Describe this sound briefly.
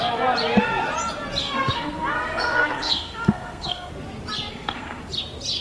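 Distant shouts of field hockey players calling to each other across the pitch, in short bursts throughout, with a few sharp knocks among them.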